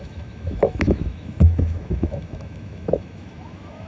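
Scattered light knocks and clicks over a faint low rumble, with a faint rising whine near the end.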